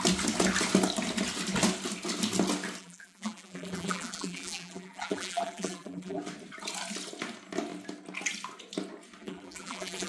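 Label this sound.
water splashing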